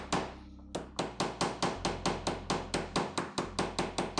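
Ball-peen hammer peening the cut end of a copper rivet over its burr through leather, in rapid even strikes about five a second with one short pause near the start. The work rests on a desk rather than an anvil or granite block.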